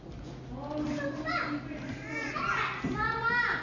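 Children's voices calling and chattering in an indoor play area, building over a couple of seconds, over a steady low hum.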